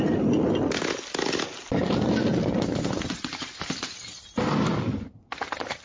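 Glass bottle breaking and being crushed: loud crunching and crackling of glass shards, in four or five separate spells that each start abruptly and trail off.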